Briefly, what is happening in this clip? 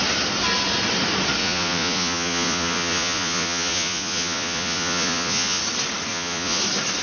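GE U20C (GEU-20) diesel-electric locomotive sounding its horn almost continuously as it approaches at speed, with a few short breaks.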